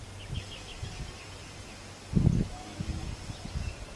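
Birds chirping outdoors. A quick run of five or six short, high chirps comes about half a second in, with a few fainter chirps later. Underneath are low, uneven rumbles, and a louder low thump comes a little past halfway.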